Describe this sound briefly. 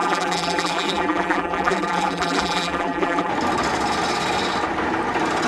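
Clicks and knocks of a wrench tightening a wooden blank into a lathe's metal chuck.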